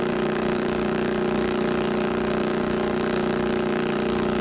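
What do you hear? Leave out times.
Audio rendering of the Crab pulsar's signal.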